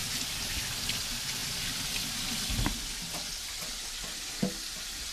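Hot oil sizzling steadily as buttermilk-battered chicken pieces fry, with the kitchen tap running over hands being scrubbed with a sponge. A couple of faint knocks about two and a half and four and a half seconds in.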